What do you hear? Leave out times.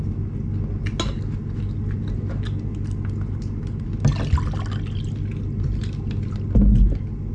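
Someone eating a meal: scattered small clicks and knocks of utensils and chewing over a steady low hum.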